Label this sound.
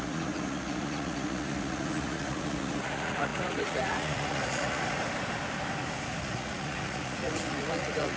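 vehicle traffic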